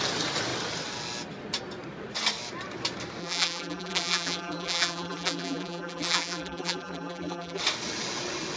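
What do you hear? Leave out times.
Model train running on its track: a steady whirring with irregular bursts of sharp clicking as the wheels cross rail joints and switches.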